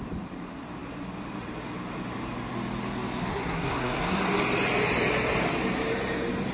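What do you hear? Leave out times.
Stadler Regio-Shuttle RS1 diesel railcar (SA135) passing close by, its engine and wheel noise swelling to a peak as it goes past, with a rising whine.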